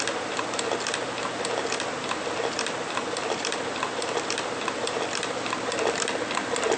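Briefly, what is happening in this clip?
Homemade Pringles-can low-temperature-difference Stirling engine running, its bent-wire crankshaft and linkage clicking and ticking rapidly and unevenly as the flywheel turns.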